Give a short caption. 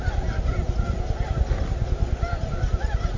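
Snow geese calling: many short, high honks overlapping continuously from a large flock, over a steady low rumble.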